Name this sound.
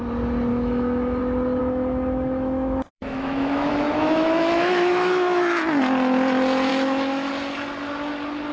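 car exhaust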